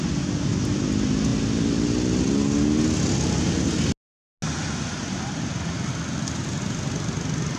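Steady outdoor background noise with a motor engine humming, its pitch rising slightly between about one and three seconds in. The sound cuts out completely for about half a second just after four seconds in.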